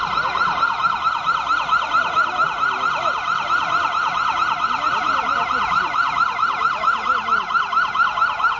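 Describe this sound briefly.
Police vehicle sirens in a fast, continuous warbling yelp, several overlapping as the convoy leaves.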